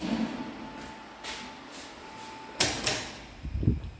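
Glass sliding door being slid open along its track, with a faint thin squeal as it rolls and a sharp knock about three seconds in.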